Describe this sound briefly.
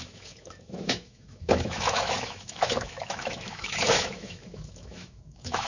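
Hands swishing and rinsing prickly lettuce leaves in a stainless steel bowl of water, with uneven splashing.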